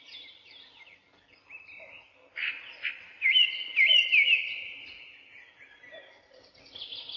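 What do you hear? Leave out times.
Jungle babblers calling.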